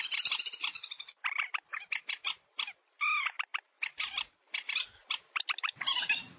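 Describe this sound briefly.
Recorded calls of the trích ré, a swamphen, played as a decoy track: harsh, loud shrieking phrases mixed with rapid clucking and chattering.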